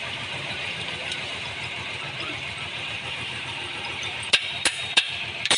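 An engine running steadily, with a low pulsing hum. Near the end come several sharp metal clicks as a bent steel rod pries at the crankshaft rear main seal in a tractor's cast-iron flywheel housing.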